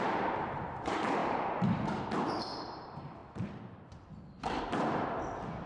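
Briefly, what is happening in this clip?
Squash rally.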